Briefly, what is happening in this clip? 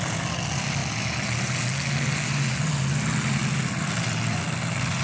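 Several demolition derby cars' engines running and revving together, loud and continuous, their pitch rising and falling as the cars drive around the arena.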